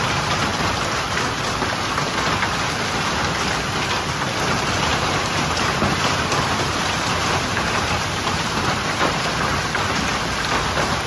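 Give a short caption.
Heavy downpour with hail pelting an asphalt yard: a dense, steady hiss of rain with many small sharp ticks of hailstones striking.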